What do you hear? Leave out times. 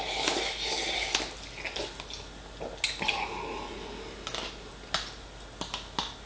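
Eating instant noodles from a paper pot.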